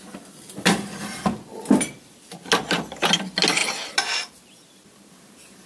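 A thin steel rod clanking and scraping against a metal frame as it is fitted into place, in a run of metallic knocks that lasts about three and a half seconds.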